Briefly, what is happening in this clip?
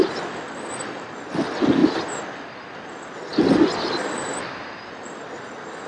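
Wind rushing over the onboard camera of an FPV model aircraft in flight, with the thin high whine of its electric motor and propeller.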